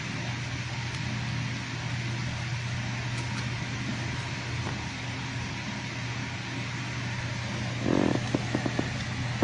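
A small plastic toy figure and its torn blister packaging being handled, with faint rustling over a steady low hum. Near the end come a short burst of crinkling and a quick run of sharp plastic clicks.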